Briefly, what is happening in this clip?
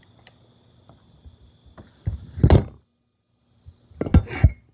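Café background.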